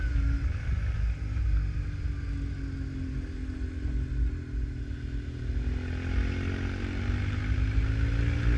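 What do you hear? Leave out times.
BMW R1150GS boxer-twin engine on the move, its revs rising and falling as the rider accelerates and eases off.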